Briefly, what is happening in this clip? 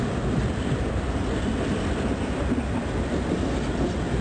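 Freight cars rolling past on the rails: a steady, loud rumble of steel wheels on track.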